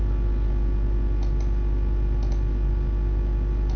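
Computer mouse clicking three times, about a second apart, each click a quick double tick of press and release. A steady electrical hum runs underneath.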